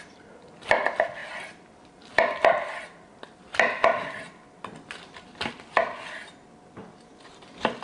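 Chef's knife slicing through smoked pork loin ribs between the bones, each stroke ending in a sharp tap on the wooden cutting board. The cuts come one at a time, about every second and a half.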